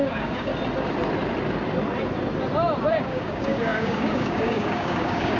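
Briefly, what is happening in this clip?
Busy street noise of vehicles running around a bus, with short shouted calls from people.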